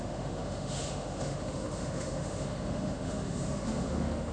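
A steady low hum of background noise, with a few faint light taps of a kitchen knife on a wooden cutting board as raw chicken breast is scored.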